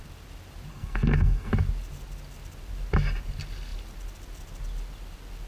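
A hooked walleye being played right beside a small boat: a few sharp knocks and splashes, the loudest about half a second in and another about two and a half seconds in.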